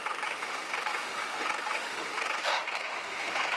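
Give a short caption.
Spade scooping and scraping into a heap of spilled flower bulbs.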